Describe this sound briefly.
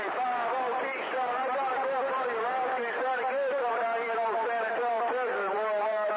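CB radio receiving skip on channel 28: several distant voices overlap through the radio's narrow-band speaker, garbled and unintelligible.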